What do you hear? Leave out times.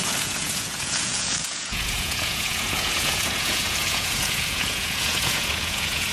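Venison and chopped deer liver frying in oil in skillets over a wood fire: a steady sizzle.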